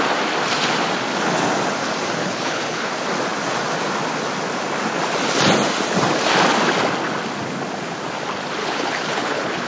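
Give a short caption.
Ocean surf.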